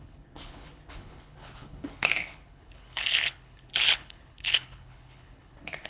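Four short dry rustling scrapes spread over about two and a half seconds, from hands handling ingredients and their containers while a pinch of salt and sugar is measured out, over a low room hum.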